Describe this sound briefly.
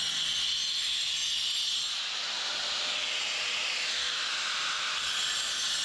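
Handheld angle grinder cutting through a ceramic tile: a loud, steady high whine that drops in pitch several times as the disc bites into the tile and climbs back as it frees up.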